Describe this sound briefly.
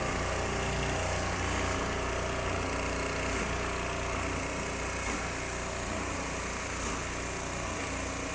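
Garudan GPS 6032 programmable pattern sewing machine stitching a safety-shoe upper held in a clamp jig, running steadily.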